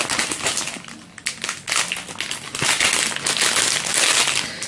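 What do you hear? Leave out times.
Crinkly plastic snack packet crackling as it is handled and pulled at to get it open.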